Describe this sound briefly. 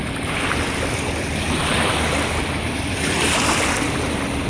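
Wind on the microphone and small waves lapping, with the faint drone of jet skis running across the water.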